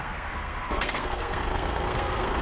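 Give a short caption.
Road noise of a vehicle driving along a motorway, with a passing tone that falls slightly in pitch.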